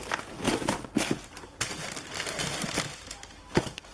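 Tissue paper crinkling and rustling, with cardboard shoe boxes being handled, as sneakers packed in them are moved about. A sharp knock sounds about three and a half seconds in.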